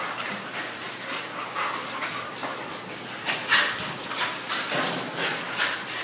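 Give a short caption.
Two dogs play-wrestling on a concrete floor: scuffling and a stream of short sharp clicks and knocks, with brief whining and dog vocal noises.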